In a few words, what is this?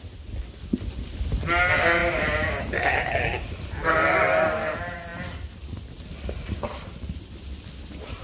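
sheep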